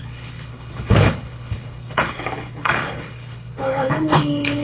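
Kitchenware being handled: a few separate knocks and clatters of dishes and utensils, the loudest about a second in, with a mug set down on the glass tabletop. A short hum of a voice near the end, over a faint steady hum.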